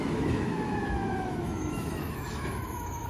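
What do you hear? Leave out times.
Mack LR natural-gas garbage truck with an automated side arm.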